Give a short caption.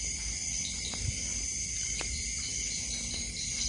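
Night chorus of crickets.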